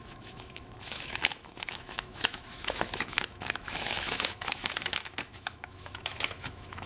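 A folded paper instruction manual being unfolded by hand: paper crinkling and rustling with many irregular crisp crackles, busiest in the middle.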